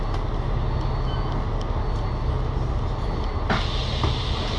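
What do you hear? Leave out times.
Diesel engine of an Alexander Dennis Enviro500 MMC double-decker bus (Cummins L9 six-cylinder) idling at a stop, heard from the upper deck.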